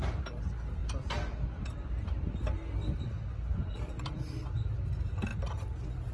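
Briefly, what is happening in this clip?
Steady low mechanical rumble with scattered metallic clicks and clinks.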